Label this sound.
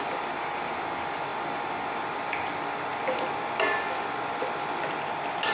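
stirring pot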